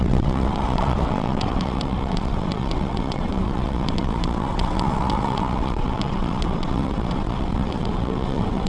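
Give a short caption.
Car driving, heard through a dashcam's microphone: a steady rumble of road and engine noise with many faint ticks.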